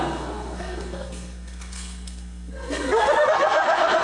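Audience laughter dying away, a quieter stretch, then a sudden loud burst of rapid, high-pitched laughter about three seconds in.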